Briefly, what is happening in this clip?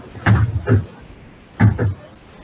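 Computer mouse and keyboard clicks with soft knocks from handling a computer while starting a screen share: about half a dozen short, separate sounds.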